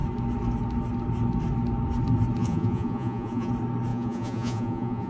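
Graphite pencil scratching on paper in short, uneven strokes, over a steady hum.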